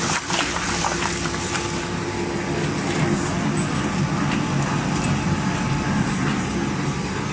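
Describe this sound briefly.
Industrial twin-shaft shredder running, its hooked cutter discs chewing through a large tractor tire.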